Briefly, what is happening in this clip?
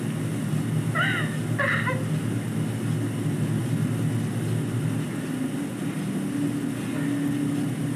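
Steenbeck flatbed editing table running, heard through a camcorder microphone as a steady low machine hum, with a few short faint higher sounds over it.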